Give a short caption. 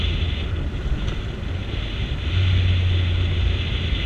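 Motorcycle riding along a road, heard from a camera mounted on the bike: a low steady engine hum under wind rushing past the microphone, the hiss swelling and dropping several times.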